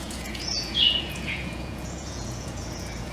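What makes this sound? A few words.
bird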